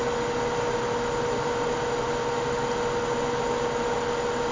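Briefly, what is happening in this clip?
Hot-air rework station blowing with a steady whir and a constant hum-like tone, heating the glue on a flash drive's circuit board so it comes off more easily.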